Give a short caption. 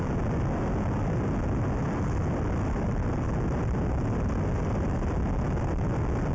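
Steady, loud rush of wind and road noise on the microphone of a camera clamped to the outside of a moving car.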